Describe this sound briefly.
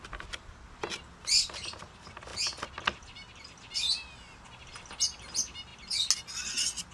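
Scattered clinks and knocks of cooking utensils and dishes being handled, with birds chirping now and then.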